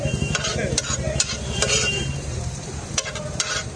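Aloo tikki sizzling as they fry, with a metal spatula scraping and clanking on the cooking pan about half a dozen times. A low rumbling hum runs under it, strongest in the first second.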